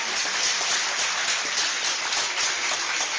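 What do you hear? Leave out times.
Crowd applauding, dense and loud, with a single high held tone in the first moment.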